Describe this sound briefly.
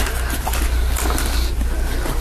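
A cardboard product box being handled and worked open by hand: scattered light scrapes, taps and rustles.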